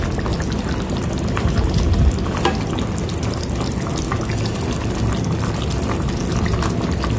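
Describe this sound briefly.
Fish curry simmering in a kadai, the gravy bubbling steadily, with a few knocks and scrapes of a wooden spatula against the pan as the pomfret pieces are turned over.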